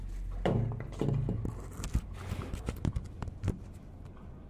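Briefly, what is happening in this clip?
Scattered light clicks, taps and small metallic clinks, unevenly spaced, of metal parts and fittings being handled.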